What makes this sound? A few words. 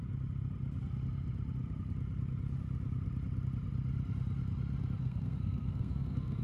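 motorcycle engine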